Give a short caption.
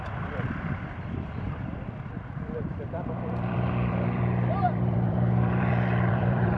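Single-engine light propeller aircraft on low passes. A piston engine and propeller drone builds as a plane approaches.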